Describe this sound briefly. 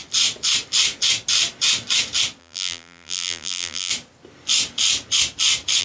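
Luigi Rizzo straight razor shaving lathered short stubble on the neck and jaw.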